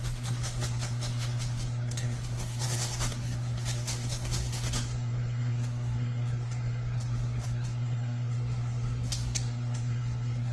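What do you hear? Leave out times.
Garlic cloves being grated on a flat metal hand grater.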